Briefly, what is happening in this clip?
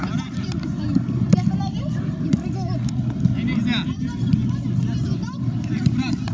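Outdoor five-a-side football game: players shout and call to one another over a steady low rumble, with scattered sharp thuds of the ball being kicked.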